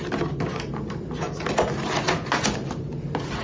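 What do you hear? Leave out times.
Corrugated cardboard being folded, creased and tucked together into a display box.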